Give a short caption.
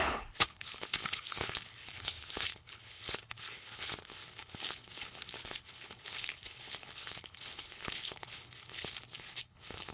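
Young goats bleating.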